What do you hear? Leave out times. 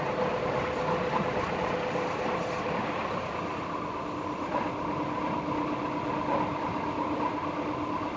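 Metre-gauge electric train of the Jura Railways running along the line, a steady rolling noise with a humming whine of a few tones.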